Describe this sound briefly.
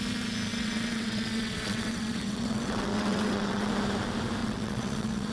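Quadcopter's motors and propellers droning, heard onboard, a steady hum whose pitch dips and rises again with throttle.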